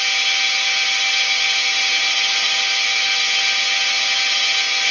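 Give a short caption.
Belt grinder running steadily while a twist drill bit is sharpened against its abrasive belt.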